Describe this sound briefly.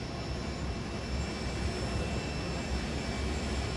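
Aircraft jet engines running steadily: an even rush of noise with several high whining tones held level throughout.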